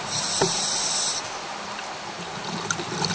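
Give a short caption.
Scuba diver breathing through a regulator underwater.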